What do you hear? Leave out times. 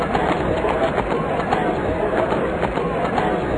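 Murmur of a large outdoor crowd of spectators talking among themselves, many overlapping voices with no single voice standing out, and scattered small clicks and knocks.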